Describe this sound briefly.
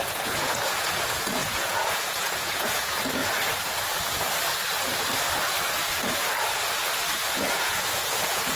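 Penne pasta and egg sizzling in a frying pan.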